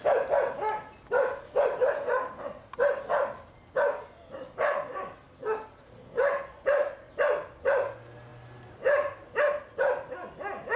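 A dog barking over and over, short sharp barks at about two a second, with a brief pause about eight seconds in.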